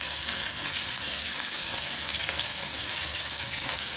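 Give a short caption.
Chicken pieces sizzling in hot oil in a non-stick wok, a steady frying hiss, the chicken being browned until half-cooked.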